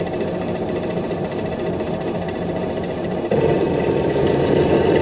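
A 1/4 hp bench drill turning an Ultra Core 24 permanent-magnet generator, with a steady mechanical hum. The generator is under heavy electrical load, dragging the drill down to about 240 RPM. About three seconds in, the sound turns suddenly louder and its low pitch shifts.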